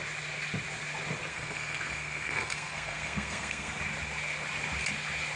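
Metal caving gear on a harness, carabiners and rope devices, clinking in a few sharp clicks, the loudest about four and a half seconds in, over a steady hiss and low hum.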